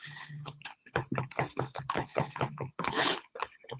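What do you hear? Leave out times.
Metal utensil beating batter mix and water in a plastic tub by hand.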